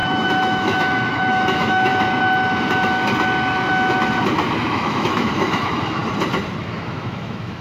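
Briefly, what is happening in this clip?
Level-crossing warning alarm sounding a steady pulsing tone over the rumble of an electric commuter train passing on the tracks.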